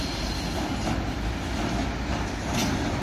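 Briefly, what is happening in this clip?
Freight train of container and swap-body flat wagons rolling past on the rails, a steady low rumble with a few sharp clicks.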